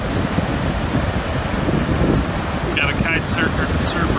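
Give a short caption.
Wind buffeting the microphone over the steady rush of breaking surf.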